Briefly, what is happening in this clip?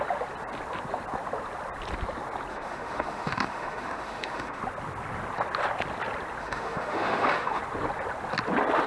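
Shallow river running and gurgling over stones. Scattered clicks, knocks and splashes sound through it as someone wades over the stony riverbed.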